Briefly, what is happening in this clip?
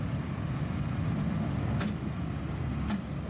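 Diesel engines of a farm tractor and a CAT TH83 telehandler running steadily at a low, even drone.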